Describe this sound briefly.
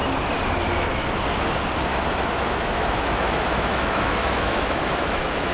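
Busy city-street traffic with car engines running at low speed.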